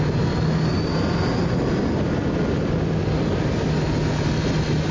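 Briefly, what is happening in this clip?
Kawasaki GPZ900R's inline-four engine running under way through a run of bends.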